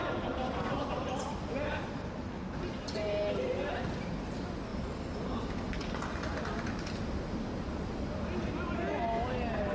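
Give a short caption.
Footballers' scattered shouts and calls during play.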